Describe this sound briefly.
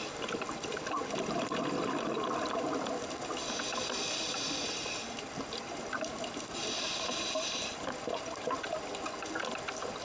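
Scuba diver breathing through a regulator underwater.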